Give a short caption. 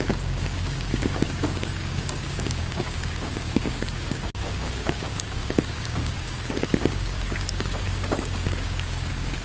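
Steady rain falling.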